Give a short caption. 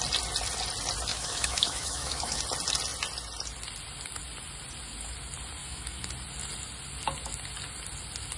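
Chicken breast pieces coated in egg and corn flour frying in oil in a nonstick pan: a steady sizzle full of small crackling pops, with a few sharp clicks.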